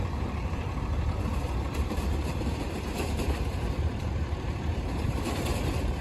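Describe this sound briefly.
An engine running steadily.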